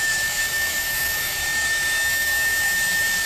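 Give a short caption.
Slow-speed dental handpiece with a round bur running with a steady high whine and hiss. It is grinding a groove into a stone dental cast along the posterior limit of the denture.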